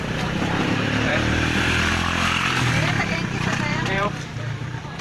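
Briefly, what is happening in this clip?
Motorcycles passing close by on the road, their engines swelling and fading.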